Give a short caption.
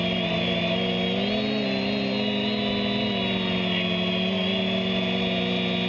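Drone of a hexacopter's six electric motors and propellers, recorded by the camera on board, its steady whine wavering in pitch as the throttle changes.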